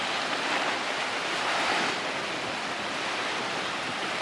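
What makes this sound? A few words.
waves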